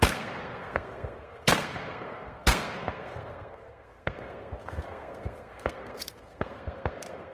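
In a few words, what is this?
shotgun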